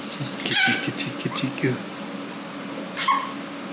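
A baby's brief high-pitched squeals: a louder one about a second in and a shorter, fainter one near the end. Faint low knocks come in between during the first two seconds.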